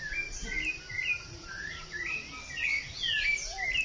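Wild songbirds singing: a string of short, varied whistled phrases that grows denser and louder near the end.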